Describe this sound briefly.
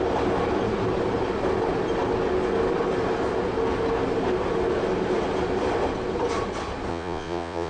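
Inside a Seibu 30000 series electric train (later batch, Hitachi two-level IGBT VVVF inverter) slowing into a station.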